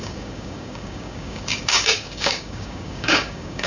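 Several short rustles and crinkles of eyeshadow palette packaging being handled, starting a little under two seconds in.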